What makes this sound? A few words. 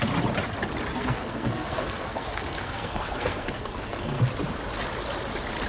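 waves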